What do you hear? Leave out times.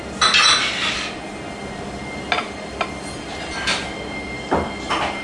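Small sake glasses and dishes knocking and clinking on a table: a handful of short clinks.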